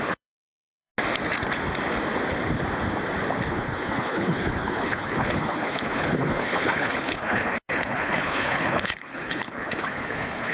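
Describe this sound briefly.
Loud rushing and splashing of whitewater river rapids close to the microphone as it rides through the water.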